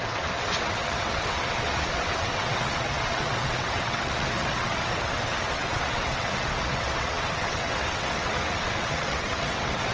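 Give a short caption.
Steady outdoor rushing noise.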